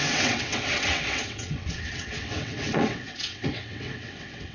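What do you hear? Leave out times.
Handling noise from fitting a glued spruce strip and hooking bungee cords across a strip-built kayak deck.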